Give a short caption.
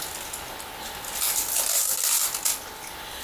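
An old wire brush combing through strands of raffia.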